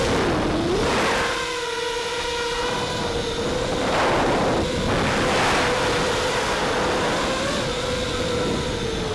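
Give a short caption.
FPV racing quadcopter's brushless motors (ZMX 2206, 2300KV, on a 4S battery) whining, heard from the onboard camera with propeller and wind noise. The pitch follows the throttle.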